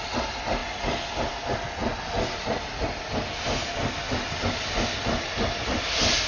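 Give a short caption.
Steam locomotive working.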